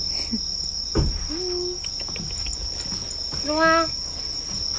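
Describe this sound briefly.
An insect, cricket-like, singing one continuous steady high-pitched note in a grassy garden at night.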